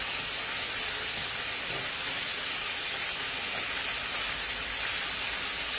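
Steady sizzling of a frying pan on a gas hob: prawn shells browning in oil as the base for a bisque.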